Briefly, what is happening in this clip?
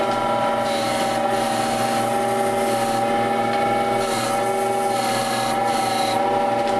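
A 1935 Gallmeyer & Livingston No. 35 surface grinder's wheel grinding the steel face of a blacksmith anvil: a steady gritty hiss over the machine's even motor hum.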